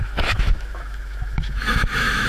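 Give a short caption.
Scuba diver breathing through a regulator underwater.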